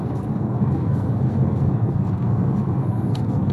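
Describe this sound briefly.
Steady low rumble of a car's engine and tyres on the road, heard from inside the moving car's cabin, with a few faint ticks.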